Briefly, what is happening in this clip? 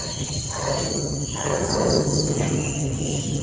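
Crickets chirring steadily in a faint, continuous high-pitched night chorus, over low background noise.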